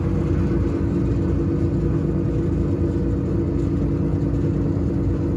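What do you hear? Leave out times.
Timberwolf TW150DHB diesel wood chipper running at a steady speed, a steady hum with no wood being chipped.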